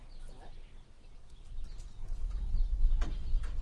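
Low, gusty rumble of wind buffeting the phone's microphone, louder in the second half, with a single sharp click a little after three seconds.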